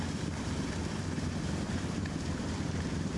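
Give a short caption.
Sailboat's inboard engine running steadily under way, a constant low drone, under a steady rush of wind and water.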